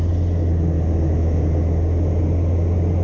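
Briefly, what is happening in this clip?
Light single-engine propeller aircraft in flight, its engine and propeller giving a steady low drone mixed with airflow noise, heard inside the cockpit.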